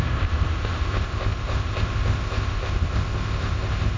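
Subaru WRX STI's turbocharged flat-four idling steadily with its fuel pump fuse pulled, burning off the last of the fuel pressure just before it stalls.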